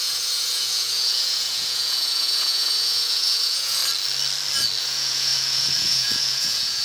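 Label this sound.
angle grinder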